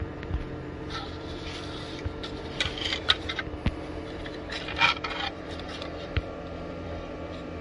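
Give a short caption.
Hard plastic model parts being handled: short bursts of clicking and rubbing as the body shell of a Bruder toy dozer is lifted away and its servo drive gearbox is picked up.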